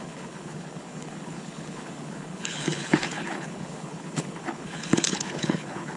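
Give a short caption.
Steady outdoor hiss with a few short scuffs and clicks spread through it, from an angler working a baitcasting reel and rod while bringing a hooked fish alongside a kayak.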